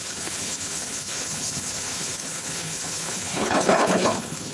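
Bitter gourd masala sizzling in oil in a frying pan while a spatula stirs it, with a louder burst of stirring about three and a half seconds in. The oil has separated from the masala, the sign that it is fully fried.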